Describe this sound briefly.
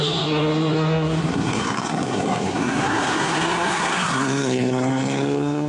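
Mitsubishi Lancer Evolution rally car's turbocharged four-cylinder engine running hard at high, steady revs.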